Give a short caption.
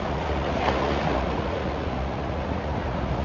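Choppy inlet water washing and splashing against boulders at the waterline, with wind on the microphone.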